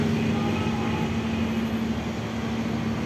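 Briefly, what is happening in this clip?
A steady low engine hum over a continuous wash of outdoor traffic noise, with people talking in the background.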